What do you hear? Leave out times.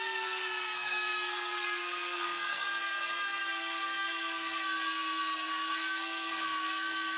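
VEVOR magnetic drill motor whining steadily as its annular cutter bores through the steel frame.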